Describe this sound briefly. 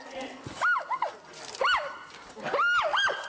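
Giant pandas fighting.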